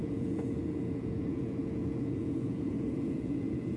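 Steady cabin drone of a Boeing 737-800 in flight: a constant rush of engine and airflow noise heard from inside the cabin, with a faint steady hum on top.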